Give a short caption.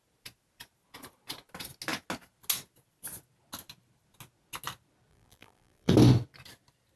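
Micro screwdriver backing small screws out of a TI-82 calculator's aluminum shielding.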